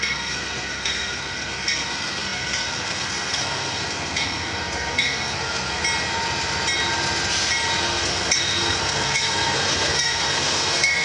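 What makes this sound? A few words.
freight train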